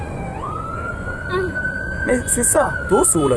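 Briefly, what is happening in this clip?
A siren wailing.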